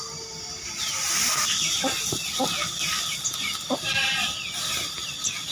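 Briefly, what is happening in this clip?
Rural yard ambience: farm animals calling now and then, with scattered short bird-like chirps over a steady high-pitched hum.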